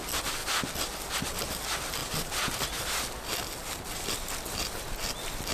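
Knife blade scraping birch bark in short, irregular strokes, two or three a second, shaving off fine tinder for a ferrocerium fire steel.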